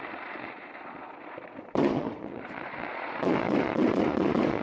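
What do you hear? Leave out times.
Fireworks going off.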